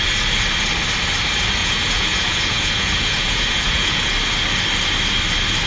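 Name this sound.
helicopter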